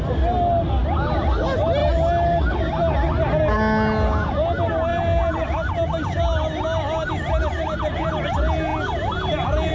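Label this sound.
siren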